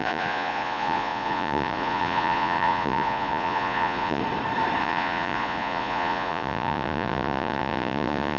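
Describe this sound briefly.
Jet airliner engines running at the runway, a steady loud rumble with many short low thumps.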